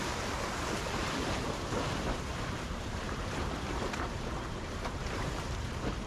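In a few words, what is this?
wind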